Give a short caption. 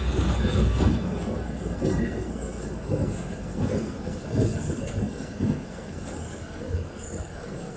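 Cabin sound of a NefAZ 5299 CNG city bus under way.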